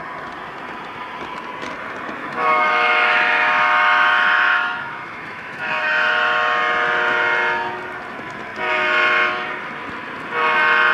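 A 3-rail O scale model diesel locomotive's sound system sounds its horn in the grade-crossing pattern: two long blasts, a short one, then another long one starting near the end. Underneath is the steady running noise of the train on the track.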